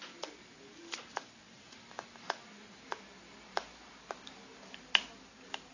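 About ten sharp, irregularly spaced clicks, the loudest about five seconds in, over a faint steady room hum.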